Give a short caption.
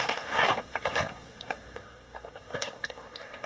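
Cardboard box with a plastic window handled and turned over in the hands.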